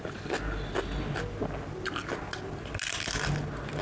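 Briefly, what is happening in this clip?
Close-up eating sounds: chewing and mouth clicks over mouthfuls of dal and rice.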